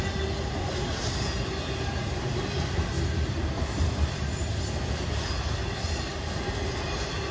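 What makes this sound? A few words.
freight train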